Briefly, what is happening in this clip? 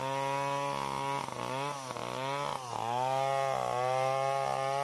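Two-stroke STIHL gasoline chainsaw cutting into a felled coconut palm trunk.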